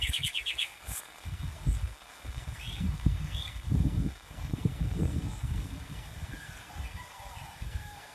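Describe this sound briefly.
Wind buffeting the microphone in gusts.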